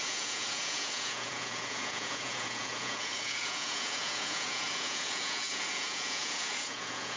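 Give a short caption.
Benchtop belt sander running with a steady motor hum while a long strip of frame wood is pressed along the moving belt.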